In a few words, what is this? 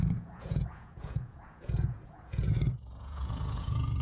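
lion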